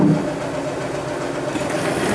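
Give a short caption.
Hightex 72600PLK programmable heavy-duty pattern sewing machine stitching thick sling webbing.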